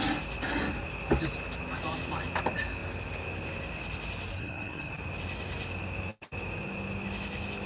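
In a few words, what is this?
plastic bucket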